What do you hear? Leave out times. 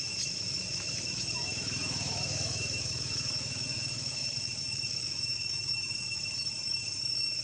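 Steady insect drone, two unbroken high tones, over the low rumble of a motor vehicle.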